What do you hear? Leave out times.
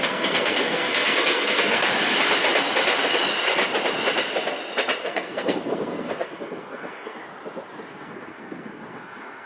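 E127 series two-car electric train running past, its wheels rumbling and clattering over the rail joints.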